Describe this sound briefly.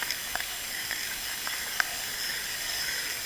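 Underwater sound picked up by a Water Wolf camera towed on the fishing line: a steady hiss of water rushing past as the swimbait is retrieved, with scattered sharp clicks.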